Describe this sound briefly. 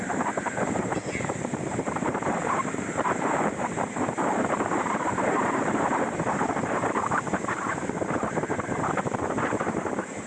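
Wind buffeting the microphone, a loud, steady, crackling rumble.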